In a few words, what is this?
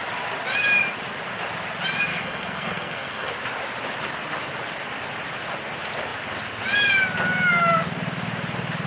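animal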